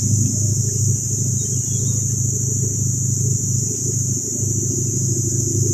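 Steady high-pitched chorus of insects in the trees, with a low steady rumble underneath.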